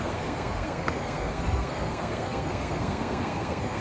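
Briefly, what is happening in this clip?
Shallow mountain river, the Yokoyu, running over rocks with a steady rushing hiss of water.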